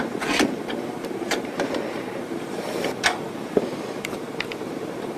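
Scattered light clicks and taps of plastic and metal parts being handled as a replacement head cap assembly is fitted into a Glunz & Jensen iCTP platewriter, about ten in all at irregular intervals, over faint steady background noise.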